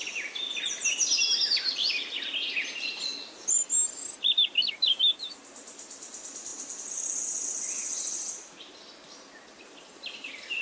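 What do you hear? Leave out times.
Small songbirds chirping in repeated phrases of quick, sliding high notes, with a thin, steady high trill held between the phrases.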